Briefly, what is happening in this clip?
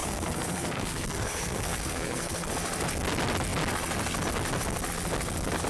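Bell 206B JetRanger III helicopter's single turbine and rotors running loud and steady as it touches down on grass and sits on its skids.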